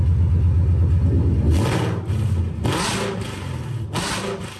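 Ford Mustang's Coyote V8 revving through open race-dump exhaust cutouts: held at high revs, then let off about two seconds in, followed by three short sharp bursts as the revs fall away.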